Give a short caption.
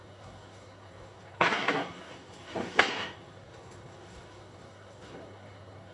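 Kitchenware clattering as a metal baking tray and china plate are set down on a wooden worktop.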